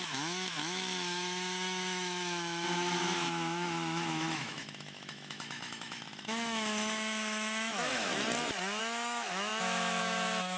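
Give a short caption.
A large two-stroke chainsaw with a long bar is cutting into a huge tree trunk. Its engine note repeatedly rises and falls as the throttle is worked, with steady stretches at full speed while the chain is buried in the wood.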